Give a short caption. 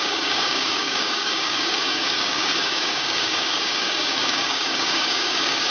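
AMT model gas turbine jet engine (45 lb thrust) running loud, a rushing roar with a high whine on top.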